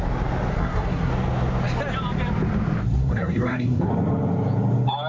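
V8 muscle car engine running hard with road and wind roar, heard from inside a car at speed. The deepest rumble eases off a little past halfway. A voice calls out briefly, and talk starts near the end.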